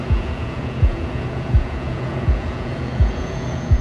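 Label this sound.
drum beat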